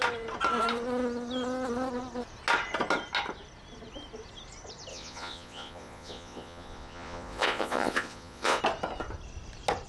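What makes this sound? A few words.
insect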